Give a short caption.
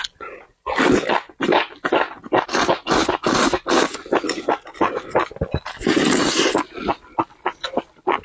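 Close-miked eating of spicy enoki mushrooms.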